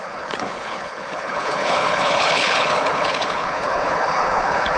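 A food pouch crinkles and tears open, then a steady hiss builds as dry dirty-rice mix is poured into a small hot pot on a camp stove.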